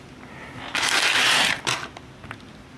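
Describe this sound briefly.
Handling noise: a few light clicks and taps.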